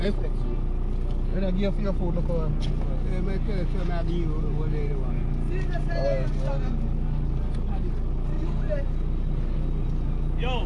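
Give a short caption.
Steady low hum of a car engine idling, heard from inside the car, with faint voices talking beside it.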